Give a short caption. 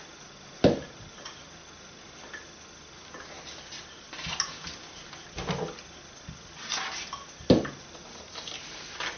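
Wooden rolling pin rolling over a sheet of puff pastry on baking paper, with soft rustling and scattered light knocks.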